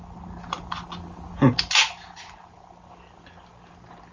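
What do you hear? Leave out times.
Someone handling and sipping from an aluminium drink can, mostly quiet.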